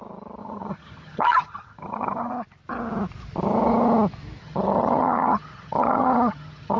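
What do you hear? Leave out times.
Chihuahua growling and barking angrily at another dog.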